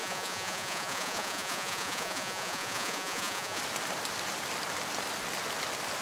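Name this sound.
rain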